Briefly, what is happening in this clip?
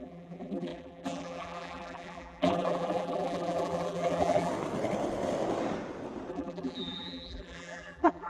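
Skateboard wheels rolling over concrete and stone paving, broken by sharp clacks of the board and landings.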